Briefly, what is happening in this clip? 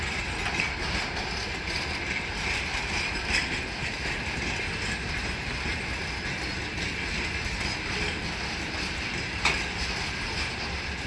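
A long string of railway tank cars rolling past at low speed as the train departs, a steady rumble of wheels on rail with occasional clicks over the rail joints.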